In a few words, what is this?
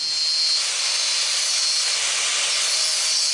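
angle grinder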